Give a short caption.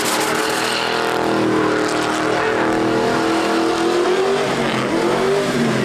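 Pickup truck engine held at high revs during a burnout donut, its pitch wavering up and down, with the rear tyres spinning and hissing on the pavement.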